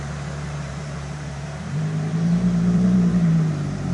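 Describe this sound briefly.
Ferrari LaFerrari's V12 running with the car at a standstill.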